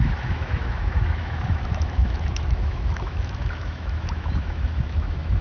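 Fast brushless RC offshore boat, an 8S Navicraft Adrenaline, running across a lake at a distance. It is a faint hiss of motor and hull on the water, under an uneven low rumble, with small scattered clicks and splashes.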